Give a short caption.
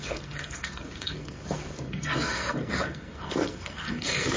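Close-up chewing and biting of braised pork trotter: irregular wet clicks and bites.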